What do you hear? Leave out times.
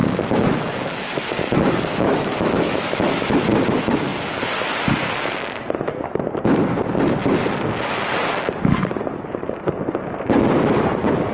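Consumer firework cakes firing.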